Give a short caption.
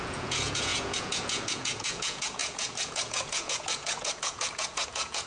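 Eggs being beaten by hand in an aluminium bowl.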